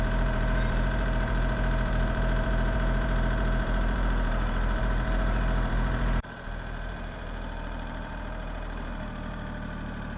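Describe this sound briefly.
Kubota compact tractor's diesel engine running steadily at idle.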